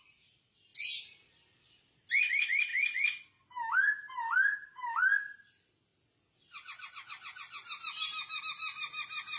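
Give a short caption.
Caged poksay hongkong (a laughingthrush) singing loud, clear whistled phrases of repeated slurred notes, with short pauses between phrases.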